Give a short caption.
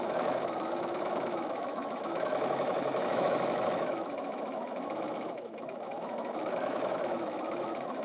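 Bernina 550 sewing machine stitching continuously under its BSR stitch regulator during free-motion quilting.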